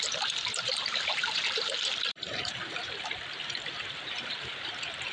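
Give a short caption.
Shallow river water running and trickling over rocks, with small splashes and droplets.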